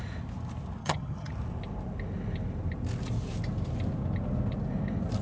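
Smart ForTwo 451's small three-cylinder petrol engine and road noise heard from inside the cabin: a steady low drone that grows slowly louder in the second half as the car picks up speed. A single sharp click sounds about half a second in.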